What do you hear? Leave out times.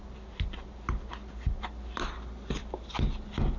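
Plastic dough scraper chopping cold butter into flour and cocoa in a glass bowl.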